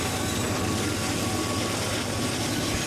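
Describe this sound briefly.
Double-stack intermodal freight train rolling by with a steady rumble of cars on the rails.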